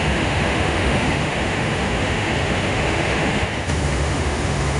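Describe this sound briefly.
Rain falling steadily, a dense even hiss.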